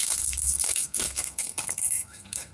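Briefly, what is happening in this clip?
Clear plastic shrink-wrap being torn and crinkled off a deck of cards.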